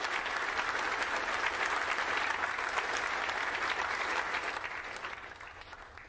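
Applause from a room of people, fading out near the end: the team clapping at the call that the Electron booster's main parachute has deployed.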